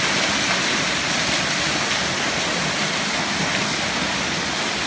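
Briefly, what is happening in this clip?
Small waterfall and stream splashing over rocks.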